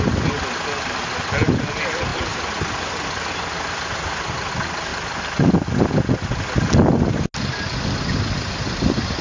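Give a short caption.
Vehicle engines idling steadily, with indistinct voices.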